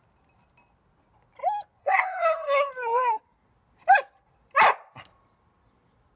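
Dog whining impatiently while being made to wait for its food: a short whine, then a long whine sliding down in pitch, followed by two short barks about three and a half and four and a half seconds in.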